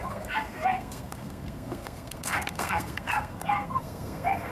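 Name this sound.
dog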